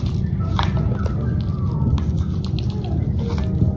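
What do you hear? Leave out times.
Seasoning shaken from a shaker onto raw steak and rubbed in by hand: faint scattered patter and taps over a steady low hum.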